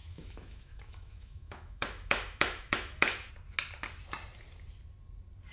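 Dead-blow hammer striking a wooden block held against the timing sprocket on a Datsun L28 engine's crankshaft nose, tapping the sprocket on over the Woodruff keys: a quick run of about eight taps, some three a second, starting about one and a half seconds in, then one more tap near the end.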